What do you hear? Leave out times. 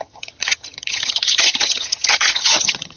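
Trading-card pack wrapper being torn open and crinkled by hand, with handling clicks and rustles.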